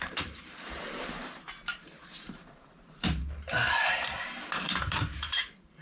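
Irregular metallic clinks and clanks of pipe wrenches and metal pipe fittings being handled and tightened on a sand-point well pipe, with one rough noise lasting about half a second a little past the middle.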